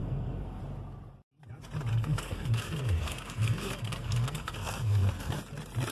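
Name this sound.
car interior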